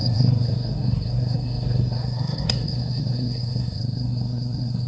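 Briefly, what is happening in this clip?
Insects trilling steadily, with birds giving short chirps now and then.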